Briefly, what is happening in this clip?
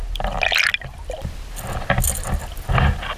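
Underwater sound picked up by a Water Wolf camera on a fishing line: a steady low rush of water past the housing, broken by irregular knocks and short splashy bursts.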